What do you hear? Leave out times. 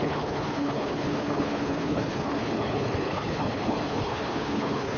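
JR 113 series electric multiple unit, two coupled sets, passing through a station at speed without stopping.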